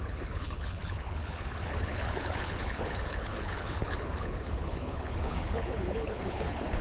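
Wind buffeting the microphone over sea water washing against rocks, with scattered faint high ticks as a spinning reel is cranked to bring in a hooked fish.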